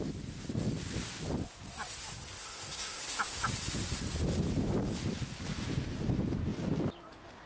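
Plastic carrier bag rustling and crinkling as grass is shaken out of it, with chickens clucking close by. The rustling stops about seven seconds in.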